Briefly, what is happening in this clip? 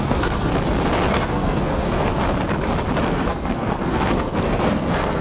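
Steady wind rush buffeting the microphone, mixed with the running rumble of a passenger train at high speed, heard at an open coach door.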